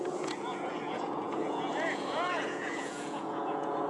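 Distant shouts and calls from players and spectators across a soccer field, with a few short calls rising and falling in pitch about one and a half seconds in, over steady background noise.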